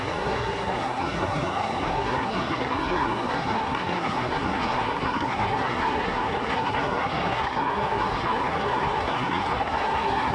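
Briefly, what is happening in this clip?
A steam traction engine running as it drives slowly across gravel, a steady mechanical noise throughout.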